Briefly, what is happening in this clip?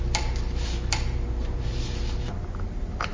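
Scattered light, sharp clicks and taps at an irregular pace, about a dozen, over a faint steady hum.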